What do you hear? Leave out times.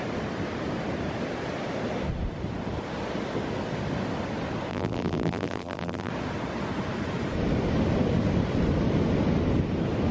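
Surf breaking and washing up the beach in a heavy onshore swell, with wind buffeting the microphone.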